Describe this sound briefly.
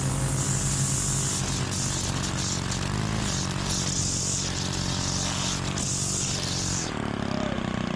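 Gas string trimmer running at high throttle, the line hissing as it cuts grass.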